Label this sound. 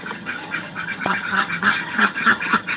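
duck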